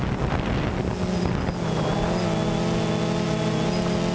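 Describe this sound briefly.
DJI Phantom 2 quadcopter's four electric motors and propellers whirring steadily in flight, heard close up from the camera slung under it, the pitch wavering slightly as the drone manoeuvres.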